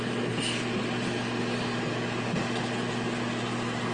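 Microwave oven running: a steady low electrical hum, with a faint knock about halfway through.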